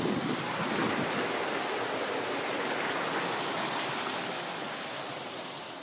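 Wind rushing over the microphone as a steady hiss, with low buffeting at the start; it eases slightly and cuts off abruptly about six seconds in.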